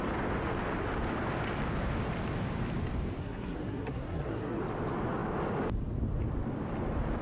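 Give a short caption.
Heavy surf breaking and washing up a pebble beach, swelling and easing with each wave.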